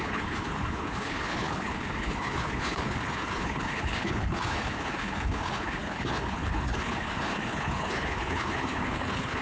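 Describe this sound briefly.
A steady mechanical hum, like a motor running, with scattered sharp knocks and clanks over it.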